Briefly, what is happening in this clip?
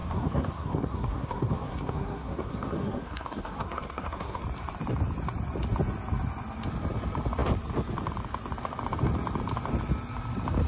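Small 72-volt electric dirt bike ridden along a bumpy dirt trail: tyre and suspension noise with frequent knocks and rattles over the bumps, and a faint motor whine that rises and falls with speed.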